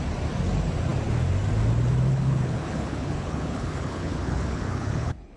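Rushing river water from a fast rocky stream, with the low engine note of a modified Mahindra Thar 4x4 wading into it. The engine revs up about one and a half seconds in. The sound drops off sharply near the end.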